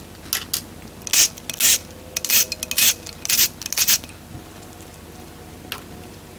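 Cordless electric ratchet spinning in short bursts, about eight in a row over three seconds, as it runs out the bolts of the timing chain guides and tensioner on a Mazda 2.3L MZR four-cylinder engine. A single faint click follows near the end.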